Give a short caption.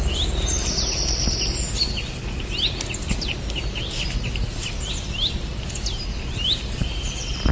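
Wood campfire crackling.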